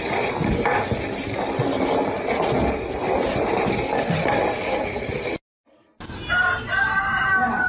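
Scraping and knocking on a tiled floor as a dog drags a potted plant. After a short break, a rooster crows: one long cock-a-doodle-doo that falls slightly in pitch at the end.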